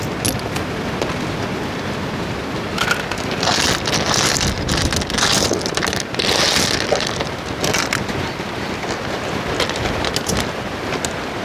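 Boiled clam shells clicking and clattering as they are prised apart by hand and handled in a heap of empty shells, with louder rattling bursts about three and six seconds in.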